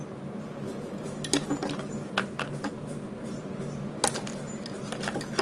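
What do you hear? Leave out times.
Scattered light clicks and taps from handling fly-tying tools and materials at a vise while a flashabou tail is tied on.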